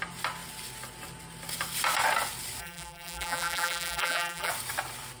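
Thin plastic bag crinkling and rustling in irregular bursts as it is untied and a bottle is pulled out of it.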